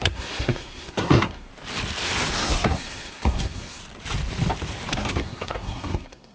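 Rubbish being rummaged through by gloved hands in a dumpster: plastic bin bags and wrapping rustling and crinkling, with irregular knocks and thuds of items being shifted. It dies down about six seconds in.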